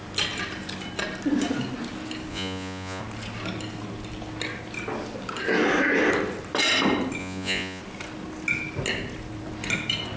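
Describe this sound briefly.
Cutlery and dishes clinking at a dinner table.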